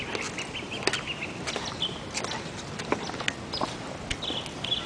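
Hard-soled footsteps clicking irregularly on stone paving as several people walk, with a bird chirping in short repeated calls from about two seconds in.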